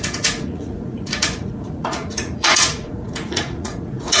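Screwdriver prying at a knockout tab on an aluminium catalytic converter shield: a scatter of light metallic scrapes and clicks, the loudest a little under three seconds in.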